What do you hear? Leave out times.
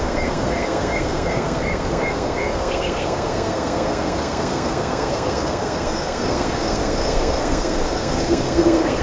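Wind across an open barley field, with a steady hiss and low rumble on the microphone.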